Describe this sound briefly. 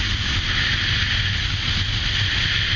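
Motorcycle cruising at steady highway speed: a constant low engine drone under steady wind rush on the microphone.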